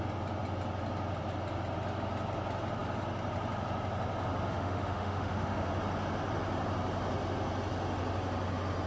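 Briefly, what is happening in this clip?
InterCity 125 (Class 43) power car's diesel engine running loud and steady under power as the train moves past, with a deep engine note.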